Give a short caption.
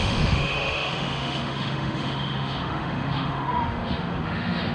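Electric RC drag car's brushless motor whining at full throttle as it speeds away.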